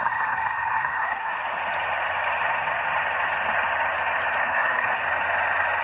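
OO gauge model freight wagons rolling along the track: a steady rushing hiss with a faint low hum.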